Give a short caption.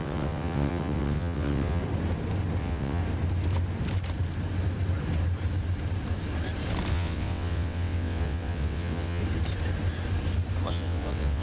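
Steady low rumble of an Airbus A380 cabin as the aircraft taxis after landing, engine and airflow noise heard from inside at a window seat.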